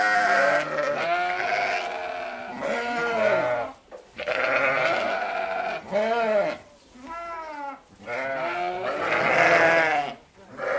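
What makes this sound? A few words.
sheep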